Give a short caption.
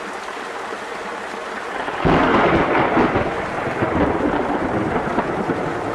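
Steady rain falling through a thunderstorm.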